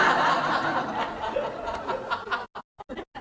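A small audience laughing: the laughter breaks out at once and dies away over about three seconds, with a few scattered chuckles near the end.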